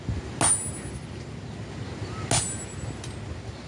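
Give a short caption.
Hand hammer striking red-hot bearing steel held in tongs, forging it into a badik blade.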